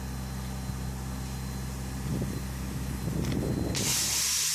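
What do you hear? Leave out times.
Wet sandblasting rig: a steady machine hum with a high hiss while the blast nozzle is held ready.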